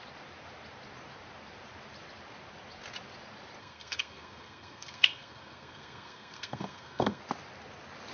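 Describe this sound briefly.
Broad bean plants being picked over by hand: scattered sharp snaps as pods are pulled off and rustling of stems and leaves, over a steady outdoor hiss.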